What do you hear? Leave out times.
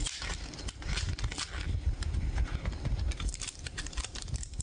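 Packaging of a large KitKat chocolate-coated wafer bar being torn open and unwrapped: the paper wrapper ripping and the foil crinkling as it is peeled back, in a dense, irregular run of crackles and rustles.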